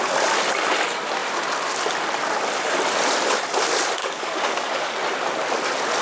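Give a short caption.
Choppy canal water lapping and splashing against a stone quay edge, a steady wash of water noise with repeated brief splashes.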